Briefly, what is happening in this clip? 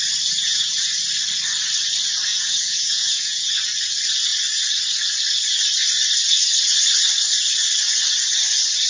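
Steady high-pitched insect chorus, such as cicadas, with faint crackling of dry leaves now and then.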